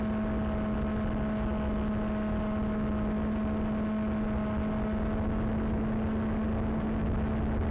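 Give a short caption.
The AXN Floater Jet's electric motor and propeller, heard from on board.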